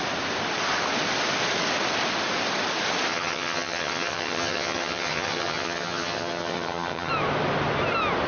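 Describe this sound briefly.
Sea surf washing on a sandy beach, a steady rushing hiss that swells and eases.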